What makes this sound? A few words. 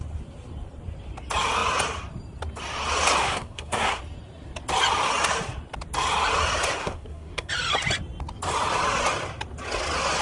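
RC car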